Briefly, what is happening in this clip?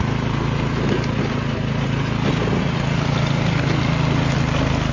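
Troy-Bilt Storm 2410 two-stage snowblower's 208cc Powermore single-cylinder engine running steadily under load, its auger and impeller chewing through snow and throwing it out of the chute.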